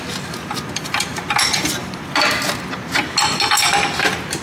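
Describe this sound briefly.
Hand wrenches clicking and clinking in short bursts as they turn the bolt of a bolt-type bushing press tool.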